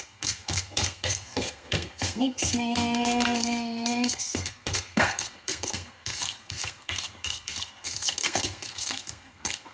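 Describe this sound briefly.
Hand-mixing cake batter in a glass bowl: a utensil beating and scraping against the glass in quick, irregular clicks.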